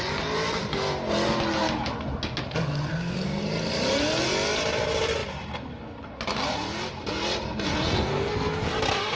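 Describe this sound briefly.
Drift cars sliding at high rpm, engines revving up and down with tyres squealing and skidding. The sound changes abruptly a few times as one run cuts to another.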